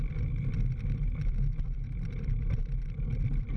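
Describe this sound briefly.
Mountain bike riding fast on a dirt trail, heard from a camera on the front fork: a loud, steady rumble of wind on the microphone and tyre on dirt, with scattered clicks and knocks as the bike goes over bumps.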